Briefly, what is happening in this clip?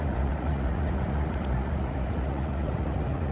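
Cummins NTC400 six-cylinder diesel of a 1984 Peterbilt 359 semi truck running steadily.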